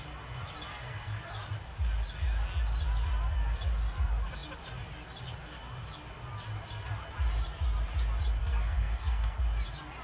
Tempelhofer Feld, Berlin, Deutschland - summer evening, soundsystems
one of my favourite places on Tempelhof revisited on a summer weekend evening. distant hum of thausands of people in the park, deep frequencies of a sound system all over the place.
(SD702, Audio Technica BP4025)